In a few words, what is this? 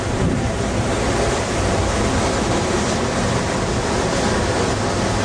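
waterfall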